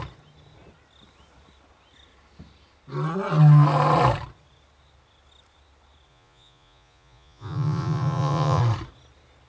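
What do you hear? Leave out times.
Male lion roaring.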